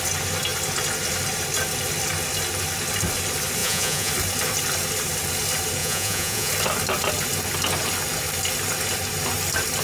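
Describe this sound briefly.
Clams steam-frying in hot garlic olive oil under the lid of a stainless saucepan: a steady sizzle.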